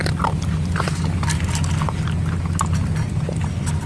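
Puppy crunching dry kibble from a steel bowl: irregular crunches and clicks of chewing, over a steady low hum.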